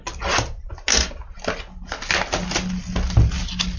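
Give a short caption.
Irregular clicks, taps and light rustling from handling cardboard trading-card hobby boxes and foil-wrapped card packs, over a low steady hum.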